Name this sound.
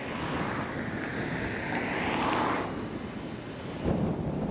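car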